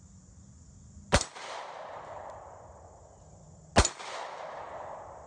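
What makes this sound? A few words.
pistol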